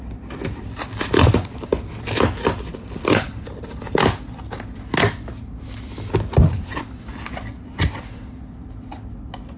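Hands handling a cardboard product box: an irregular string of sharp taps, knocks and scrapes of cardboard through the first eight seconds, the loudest a thump about six and a half seconds in, then only faint ticks.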